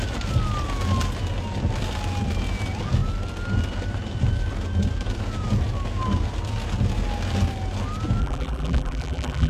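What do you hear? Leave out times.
Emergency vehicle siren on a slow wail, each cycle rising quickly, holding high.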